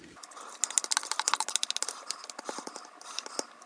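A spatula scraping cheesecake batter out of a plastic mixing bowl into a pan: a quick run of light clicks and scrapes, densest about a second in and thinning out toward the end.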